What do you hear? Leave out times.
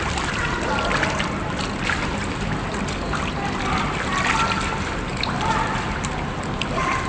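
Pool water splashing and lapping around a swimmer doing breaststroke, a steady watery wash with small scattered splashes.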